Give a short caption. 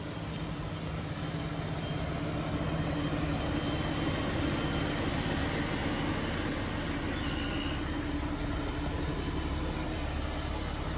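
Dodge Durango engine idling steadily.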